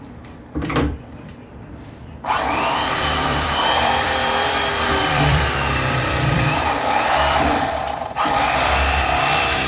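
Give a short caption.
Electric fillet knife running as it cuts through a crappie, a continuous motor buzz whose pitch wavers with the load of the cut.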